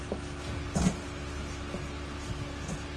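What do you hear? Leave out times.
Hands kneading and mixing flour-and-water dough in a metal mixing bowl.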